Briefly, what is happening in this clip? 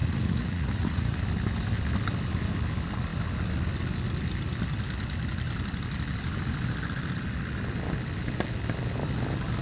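Quadcopter drone's rotors and motors, heard from its own on-board camera.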